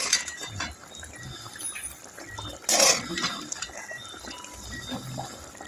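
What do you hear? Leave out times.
A metal spoon stirring and scooping broth in a metal pot: short scrapes and sloshes.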